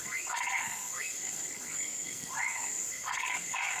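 Chorus of marsh frogs and toads croaking: short upward-sliding whistled calls repeat over and over, while louder rattling croaks come about half a second in and twice near the end. A steady high-pitched whine runs underneath.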